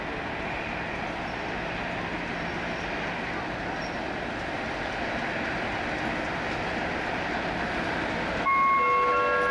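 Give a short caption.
Transrail Class 56 diesel locomotive pulling away, its engine growing gradually louder.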